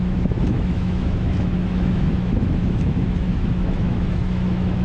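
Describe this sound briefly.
A fishing boat's engine runs steadily with a constant low hum, under wind buffeting the microphone and sea noise.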